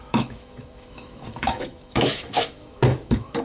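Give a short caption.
Hard 3D-printed plastic parts and an aerosol can being handled and set down on a metal workbench: a series of clacks and knocks.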